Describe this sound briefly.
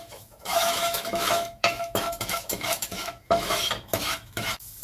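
Chopped garlic sizzling in olive oil in a nonstick frying pan while a spatula stirs and scrapes it.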